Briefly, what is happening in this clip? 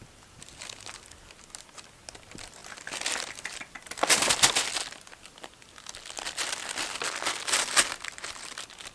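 Tissue paper crinkling and rustling in irregular bursts as two cats scrabble and pounce in it.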